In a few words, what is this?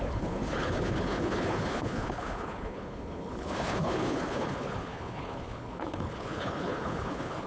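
ocean waves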